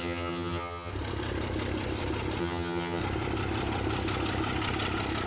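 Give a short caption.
Class 749 'Bardotka' diesel locomotive 749 247-3 with no exhaust silencer, pulling away from a standstill under power: its six-cylinder ČKD diesel runs loud and unmuffled.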